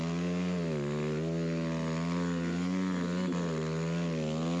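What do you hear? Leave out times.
Single-cylinder four-stroke engine of a big-bore Kawasaki KLX170RF dirt bike with a BBR D3 exhaust, held at high revs as it pushes through deep powder snow. The pitch wavers up and down all the way through.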